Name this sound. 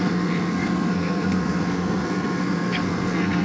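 machinery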